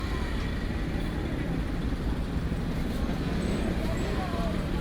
Walking in the traditional market, vendors peddling, traffic sound, Binaural recordings, Sony PCM D100+ Soundman OKM II
Taichung City, Taiwan